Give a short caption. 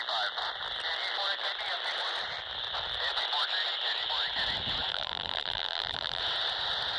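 AO-91 amateur radio satellite FM downlink playing through a radio's speaker: amateur operators' voices broken up by a steady static hiss.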